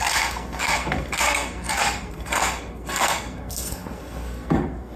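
Hand-twisted pepper mill grinding pepper onto raw chicken thighs in repeated short twists, about two a second, then a knock near the end.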